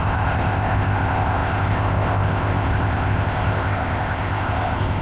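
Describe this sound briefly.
Belarus 510 tractor's diesel engine running hard under heavy load, straining to pull a loaded sugarcane trolley out of mud.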